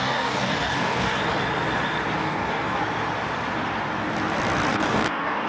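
Highway traffic noise with a truck passing. The sound swells about four seconds in, then drops off suddenly a second later.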